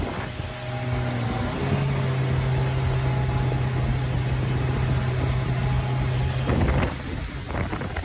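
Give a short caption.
Motorboat engine running steadily under way, with water rushing past the hull.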